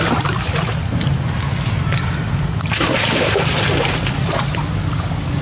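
Shallow muddy water sloshing and splashing as a macaque wades and swims through it, with scattered splashes that grow busier about two and a half seconds in, over a steady low rumble.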